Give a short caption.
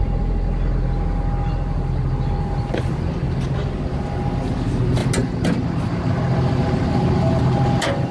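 Hyundai Robex 220LC-9A excavator's diesel engine running steadily.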